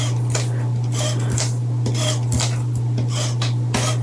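Paper and cardstock being handled by hand on a hard countertop: faint rustling, sliding and a few light taps. A steady low hum sits underneath.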